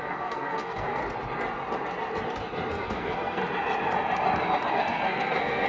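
Metal model steam locomotive running past, its sound system giving a continuous steam-train chuffing with the clatter of wheels on the track, growing louder as it comes close.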